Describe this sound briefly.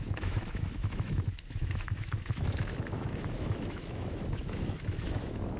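Mountain bike descending a loose, rocky dirt trail at speed: tyres crunching over gravel and stones, with rapid clicks and knocks from the bike rattling over the rough ground, under a heavy rumble of wind on the microphone.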